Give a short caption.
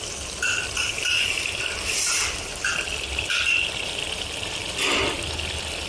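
Aloo baingan curry simmering in a steel pot: a steady low hiss, with a few scattered light clicks and scrapes.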